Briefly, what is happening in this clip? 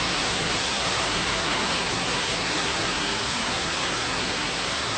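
Small waterfall pouring over mossy rock into a pool.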